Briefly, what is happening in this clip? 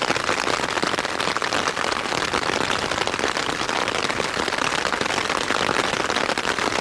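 Rain falling on a tent's flysheet, heard from inside the tent.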